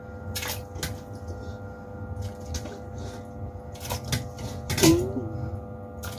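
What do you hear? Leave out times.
Pieces of raw pork, chicken and chicken feet dropping off a stainless steel bowl into a steel stock pot of blended melon: scattered soft plops and splashes, with the bowl knocking against the pot.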